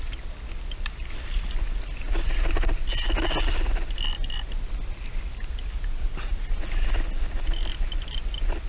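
Wind rumbling on the camera microphone and water sloshing around a kayak hull, with scattered clicks and short rushes of noise as a large spinning reel is wound in against a hooked fish.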